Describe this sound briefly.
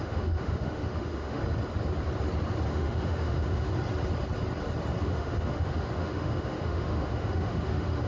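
Steady low rumble with a constant machine-like hum.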